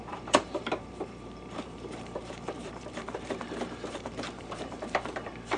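Hand screwdriver driving a screw into the plastic base of an Optoma projector: a fast, irregular run of small clicks and scrapes, with a louder click about half a second in and another group of clicks near the end.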